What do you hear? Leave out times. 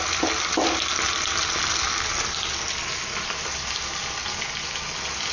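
Rava-coated sardines deep-frying in hot oil.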